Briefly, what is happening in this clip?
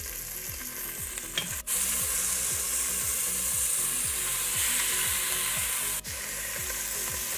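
Skin-on chicken pieces sizzling in hot olive oil in an enameled cast iron pot as they brown: a steady frying hiss that drops out suddenly for an instant a few times.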